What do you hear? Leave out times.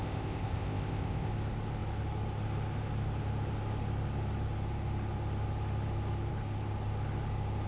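Cessna 172's piston engine and propeller droning steadily in flight, heard inside the cabin with a rushing wind noise on top.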